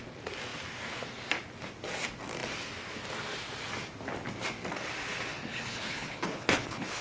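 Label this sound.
slipper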